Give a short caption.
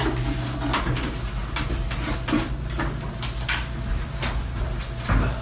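Surfaces of a dental operatory light being wiped and handled: scattered rubs, small clicks and light knocks.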